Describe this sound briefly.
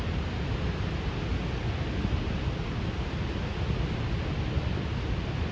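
Niagara's Horseshoe Falls: a steady, loud rush of falling water, heaviest in the low end.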